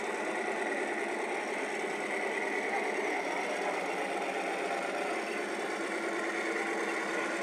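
Radio-controlled model Sherman tank driving slowly: a steady, even mechanical running sound of its motors and engine-sound unit, without change in pace.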